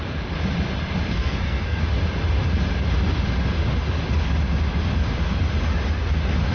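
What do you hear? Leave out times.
Container freight train wagons rolling past at speed: a steady, continuous noise of wheels running on the rails.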